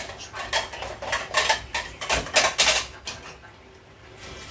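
Cutlery and dishes clinking and clattering in a quick run of knocks for about three seconds, then going quieter.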